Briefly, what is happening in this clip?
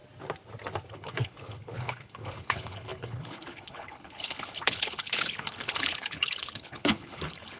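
River water sloshing and gurgling around a black rubber bucket as it is lowered over the side of a wooden canoe, coming and going in patches, with scattered knocks.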